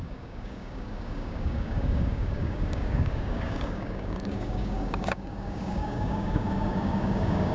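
Street traffic rumble heard from inside a moving car. Over the last few seconds a tram's electric traction motors give a slowly rising whine as it accelerates. A single sharp click comes about four and a half seconds in.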